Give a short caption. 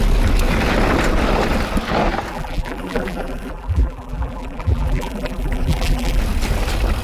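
Mountain bike rolling fast down a dirt trail: wind rushing over the camera's microphone, with the tyres running over dirt and the bike rattling and knocking over bumps.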